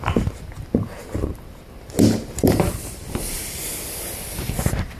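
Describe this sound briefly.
Chesapeake Bay Retriever puppy gnawing a rubber chew toy: faint scattered clicks and knocks.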